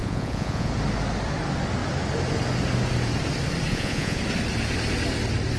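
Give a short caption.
City street ambience.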